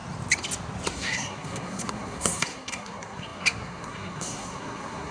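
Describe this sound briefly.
Tennis rally.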